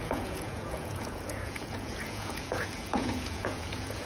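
Cooking spoon stirring fried chicken pieces into a thick sauce in a nonstick wok, knocking against the pan: one sharp clack just after the start and three more close together about three seconds in.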